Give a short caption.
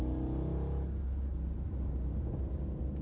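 Twin-turbo 5.8-litre V8 of a tuned Mercedes E63 AMG coupe, driving with a steady deep rumble.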